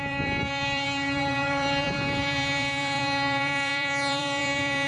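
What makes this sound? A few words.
train horn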